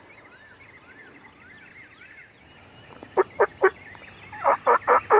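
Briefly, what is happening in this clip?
Wild turkey gobbling in three long runs of rapid, evenly spaced rattling notes.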